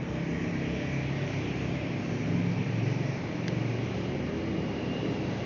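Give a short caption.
Domestic cat purring close to the microphone while it grooms.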